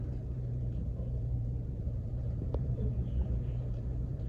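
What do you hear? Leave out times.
Small three-blade ceiling fan running steadily with a low motor hum.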